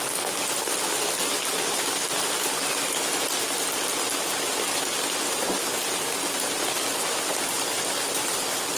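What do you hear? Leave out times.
Steady rain falling on forest foliage.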